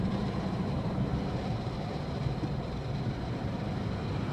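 Steady road rumble inside a pickup truck's cab as it drives along a dirt road.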